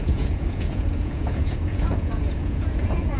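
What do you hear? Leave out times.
A passenger ferry's engines running with a steady low rumble, heard on deck, with faint voices in the background.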